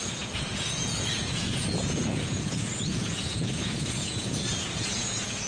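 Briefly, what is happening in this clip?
A large flock of small birds chattering and chirping loudly in a dense, overlapping din.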